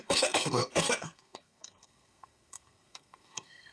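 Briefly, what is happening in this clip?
A person eating salted egg yolk popcorn: scattered small crunching and handling noises.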